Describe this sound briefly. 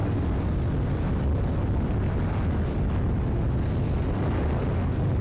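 Volcanic crater fountaining lava, heard as a loud, steady, low rumble that never lets up.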